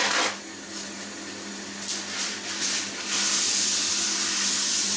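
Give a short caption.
Shawarma wraps browning in a dry frying pan over a gas burner: a faint frying hiss over a steady low hum.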